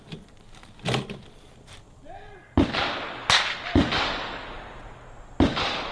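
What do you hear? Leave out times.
Gunfire on a shooting range.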